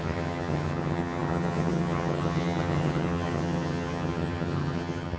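Street traffic: a steady wash of passing vehicles, with an engine's low drone growing a little louder about one and a half seconds in and fading again near the end.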